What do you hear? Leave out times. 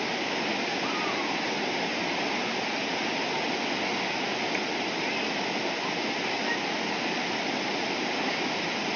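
Steady rush of river rapids pouring over rocks close by: a constant, even wall of water noise with a few faint brief clicks over it.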